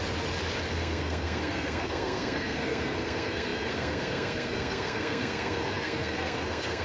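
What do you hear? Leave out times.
Loaded BNSF coal train.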